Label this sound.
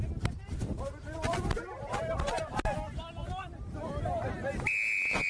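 whistle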